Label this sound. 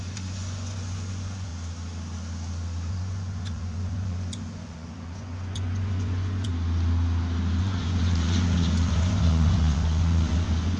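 vehicle engine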